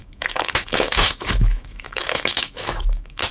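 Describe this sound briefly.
Clear slime packed with jelly cubes squeezed and crushed by hand.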